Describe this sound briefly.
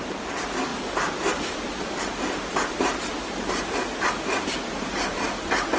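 Wooden pencil scratching faintly on paper in many short, irregular strokes, drawing a zigzag diamond pattern.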